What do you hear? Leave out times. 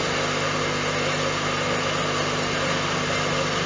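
Hoover Dynamic 1400 front-loading washing machine running, its motor and turning drum making a steady hum with no knocking.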